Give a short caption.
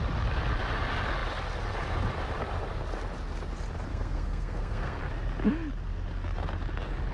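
Wind rushing over the microphone of a skier's point-of-view camera during a fast run, over the scrape and hiss of Line skis carving on hard-packed groomed snow.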